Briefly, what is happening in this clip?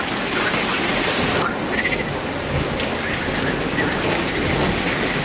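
Steady heavy rain falling on leafy trees.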